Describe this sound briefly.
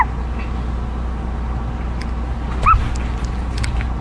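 Ostrich chick peeping from inside its cracked egg as it hatches: about nine short, clear calls at irregular intervals, a couple of them in quick pairs, each a quick rise and fall in pitch.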